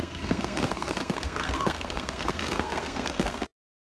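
Fireworks display: a dense, rapid run of bangs and crackles, with voices under it. The sound cuts off suddenly near the end.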